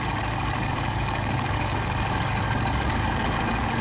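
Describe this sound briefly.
2012 Mini Cooper S turbocharged four-cylinder engine idling with the AC compressor running.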